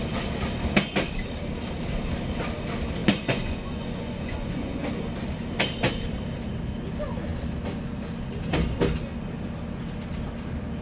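Siemens Desiro diesel multiple unit's bogies running over jointed track under a steady low rumble, heard from inside the carriage. The wheels clack over rail joints in quick pairs about every two and a half seconds, five times.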